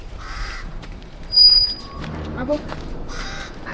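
A crow cawing twice, each call a harsh caw about half a second long, one near the start and one about three seconds later. A short, loud, high-pitched tone sounds between them.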